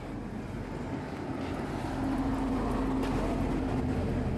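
A motor vehicle's engine passing close on the street, growing louder about halfway through with a steady hum, over low traffic noise.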